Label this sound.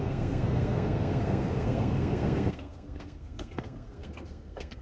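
subway train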